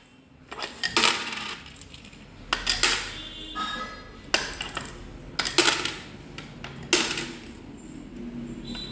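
Coins clinking as a child handles them and drops them into a plastic toy piggy bank: a string of sharp metallic clicks, some followed by a short ring.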